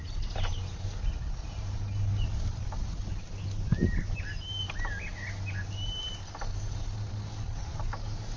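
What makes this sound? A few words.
birds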